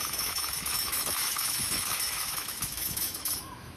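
An empty shopping trolley with a plastic basket on a wire frame rattling as its wheels roll over brick paving. The rattle drops away shortly before the end as the trolley comes to a stop.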